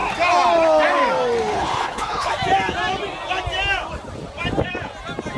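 Crowd chatter: many voices talking and calling out over one another, loud and close.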